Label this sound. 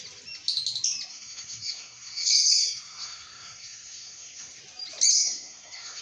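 zebra finch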